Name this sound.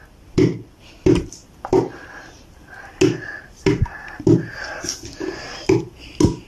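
ketchup bottle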